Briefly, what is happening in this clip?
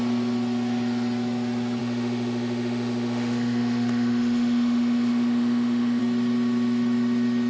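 Steady electrical hum from the high-voltage power supply of a homebrew tube amplifier with a pair of 813 tubes.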